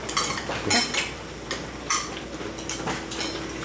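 Table utensils and dishes clinking and knocking, a string of light sharp clinks at a hot-pot meal, over a steady low hum.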